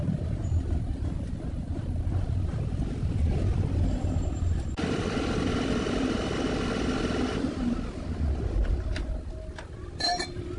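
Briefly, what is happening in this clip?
Low engine rumble from vehicles running nearby.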